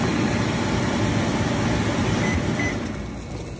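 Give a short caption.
Pot of eggs at a rolling boil, water bubbling with fine crackling pops.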